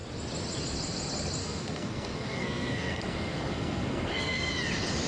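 Wild outdoor ambience fading in: a steady high insect drone with animal calls over it, a thin, slightly falling whistle about two and a half seconds in and a louder call with several stacked tones near the end.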